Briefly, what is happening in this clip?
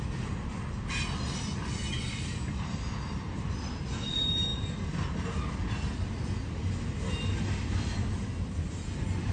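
Double-stack intermodal container cars of a freight train rolling past, a steady rumble and clatter of steel wheels on the rails, with brief high wheel squeals now and then.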